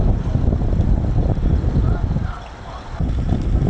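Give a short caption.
Outdoor city street ambience: a steady bed of traffic noise with a deep rumble.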